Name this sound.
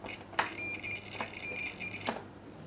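multimeter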